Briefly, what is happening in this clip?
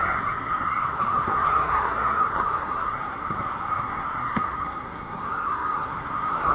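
Muffled, steady hiss of wind and road noise on a camera riding on a moving bicycle. It swells and eases a few times.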